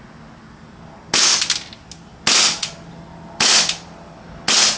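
KJ Works KP-19 gas blowback airsoft pistol firing four shots about a second apart, each a sharp crack with the slide's quick clack right after it. The gas magazine under test feeds and cycles the gun.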